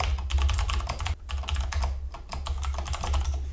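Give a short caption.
Typing on a computer keyboard: a quick, uneven run of key clicks with a couple of brief pauses, over a steady low hum.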